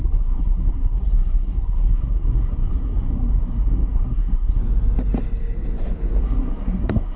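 Jeep driving on a paved road, heard from inside the cabin: a steady low rumble of engine and tyre noise, with a couple of short clicks late on.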